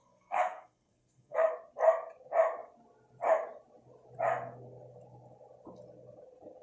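A dog barking: six short, sharp barks spread over the first five seconds.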